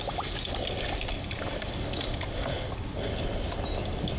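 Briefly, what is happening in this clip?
Steady wind rumble on the microphone, with scattered small clicks, knocks and rustles from a landing net and fishing tackle being handled.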